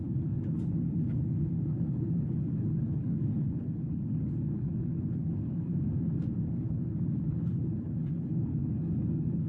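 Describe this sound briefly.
Jet airliner cabin noise: a steady low rumble of engines and airflow, with a faint, steady high whine and a few faint clicks.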